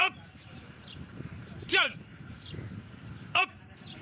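A man shouting short, sharp drill calls in a steady cadence, three loud calls about 1.7 s apart, each dropping in pitch, pacing trainees through pull-ups on a bar.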